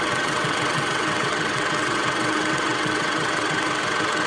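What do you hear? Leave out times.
A small machine running steadily, with a fast, even clatter under a constant hum.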